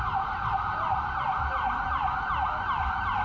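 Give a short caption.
Ambulance siren in fast yelp mode.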